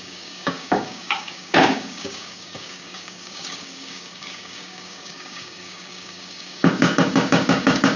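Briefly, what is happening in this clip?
Chorizo scraped off a wooden board into a stainless steel pot of onion and garlic frying in oil.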